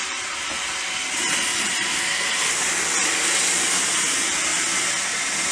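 Roomba 650 robot vacuum running as it drives up a cardboard ramp: the steady whir of its vacuum motor and brushes.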